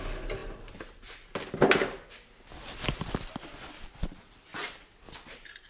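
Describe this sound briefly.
Scattered clicks, taps and rubbing from hands handling a cast-iron casting and its loose chips on a milling machine table, with the mill's spindle stopped.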